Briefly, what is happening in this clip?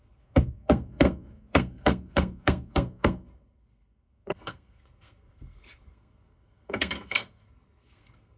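Soft-faced mallet tapping a tapping block against the edge of vinyl click-lock planks to knock the joints closed, in quick runs of several taps with short pauses between.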